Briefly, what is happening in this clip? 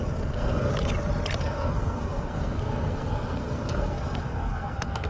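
A steady low outdoor rumble with a faint hum. A few light clicks and water splashes come as a hand reaches into a bait bucket of water and lifts out a live shrimp.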